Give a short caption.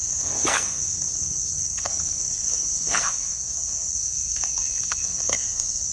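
A steady, high-pitched chorus of insects buzzing.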